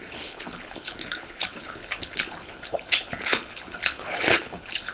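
Close-miked eating by hand: wet chewing and mouth smacking with irregular clicks, mixed with the squelch of fingers working rice and curry on metal plates.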